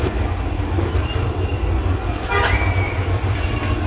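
A steady low rumble, with a short scraping rattle about two and a half seconds in.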